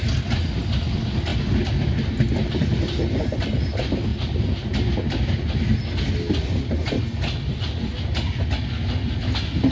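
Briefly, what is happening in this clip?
LHB passenger coaches of an intercity train rolling past at close range: a steady low rumble with a continuous run of wheel clicks and clatter over the rails.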